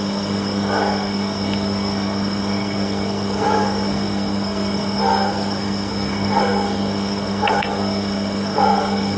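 Aquarium equipment running: a steady low hum and a thin high whine, with soft bubbling gurgles every second or so and a single sharp click near the end.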